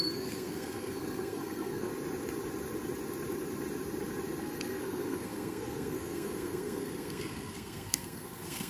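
Steady rumble of a ride-on large-scale miniature train rolling along its track, with a few faint clicks.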